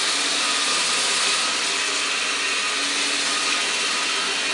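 LG Hom-Bot robot vacuum running: its suction fan and brushes give a steady, even whir with a faint constant whine.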